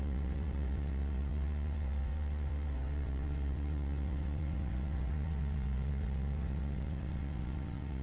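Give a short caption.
Steady electrical mains hum, a low even drone with a stack of fixed tones above it and no other sound.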